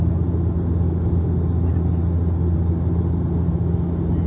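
Bombardier Dash 8 Q400 turboprop in flight, heard from inside the cabin: a steady low propeller and engine drone that holds one even pitch.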